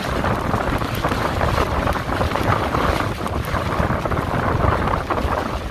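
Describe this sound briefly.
Storm wind gusting hard over rough, whitecapped water, buffeting the microphone, the rush swelling and easing with the gusts.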